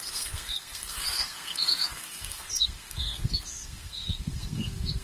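Small birds chirping, short high notes repeating two or three times a second, over a low, uneven rumble of wind on the microphone.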